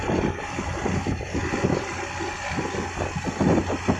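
Steady low drone of a ship's engine, with gusts of wind buffeting the microphone in uneven surges.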